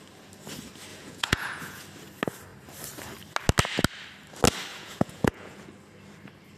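A series of irregular sharp knocks and clicks, several in quick succession around the middle.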